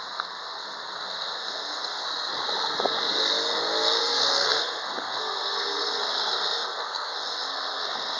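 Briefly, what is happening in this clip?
Street ambience at night with a vehicle passing below.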